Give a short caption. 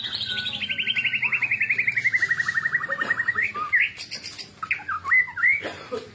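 White-rumped shama (murai batu) singing.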